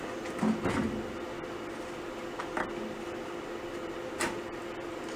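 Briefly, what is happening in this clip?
Knocks and clicks of hands setting a plasma cutter torch and a steel straightedge against sheet metal.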